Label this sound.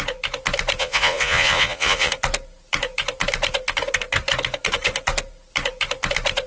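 keyboard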